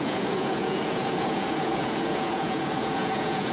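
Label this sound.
subway train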